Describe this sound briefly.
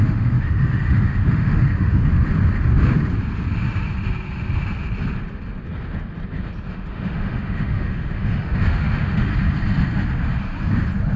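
Gale-force wind gusting over a sailboat's deck, buffeting the microphone with a heavy low rumble. A higher rushing of air swells and fades with each stronger gust, several times over.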